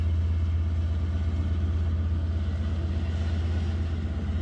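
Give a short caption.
KiwiRail DL-class diesel-electric locomotive, with its MTU V20 diesel engine, working under power as it pulls a container freight train away from the yard. It makes a loud, steady low engine drone.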